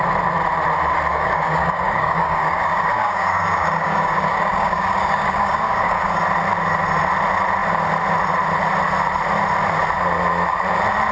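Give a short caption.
Blade 350 QX quadcopter's electric motors and propellers running in flight, heard from its onboard camera: a steady drone with a lower hum that shifts up and down in pitch.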